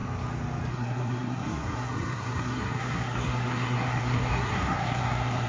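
A vehicle engine running steadily at a slow roll. Its low hum grows gradually louder as it draws closer.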